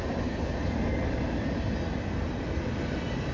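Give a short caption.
Tank cars and covered hoppers of a mixed freight train rolling past close by: steel wheels running on the rails, loud and steady throughout.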